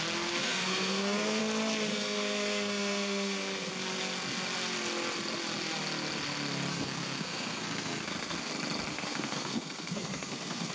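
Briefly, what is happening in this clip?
Freshly rebuilt Yamada FZ-53 four-stroke model engine running with a propeller on its first run, revved with the throttle.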